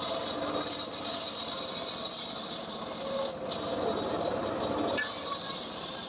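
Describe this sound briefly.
Homemade circular saw cutting johar (jowar) wood, the blade rasping steadily through the timber.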